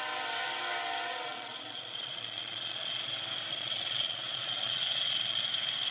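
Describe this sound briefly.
Diesel locomotive horn blown in three long blasts as a pair of freight diesels (a Wabtec ET23DM leading CSX SD23T4 1726) run past, with their engines and wheels on rail heard between blasts.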